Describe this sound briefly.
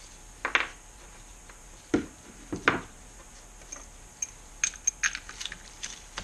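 Socket ratchet clicking in quick runs as the M8 bolts of a motorcycle engine's alternator casing are undone.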